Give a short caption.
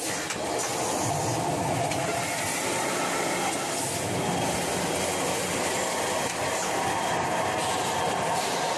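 Automatic kitchen towel multi-roll packing machine running: a steady, loud mechanical noise without pause.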